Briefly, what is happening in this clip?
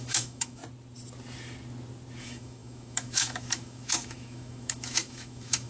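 Sharp, unevenly spaced clicks and clacks of the filter-cube slider rod on a Nikon TS100 inverted microscope being worked in and out, over a steady low hum. The slider is not seating fully, a sticky mechanism that the specialist thinks needs cleaning and lubricating.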